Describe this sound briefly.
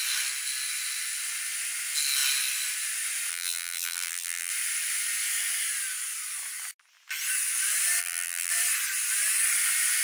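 An electric drill used as a makeshift wood lathe runs steadily with a whine, spinning a small wooden wheel.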